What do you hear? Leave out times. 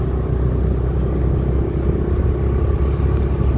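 Motorcycle riding along a wet road: steady engine rumble with wind buffeting the microphone.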